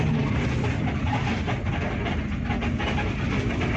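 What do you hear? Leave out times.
Hino RK8 R260 coach's rear-mounted six-cylinder diesel heard from inside the passenger cabin while under way, a low drone whose revs rise and fall as the bus accelerates. Road noise and light interior rattles run through it.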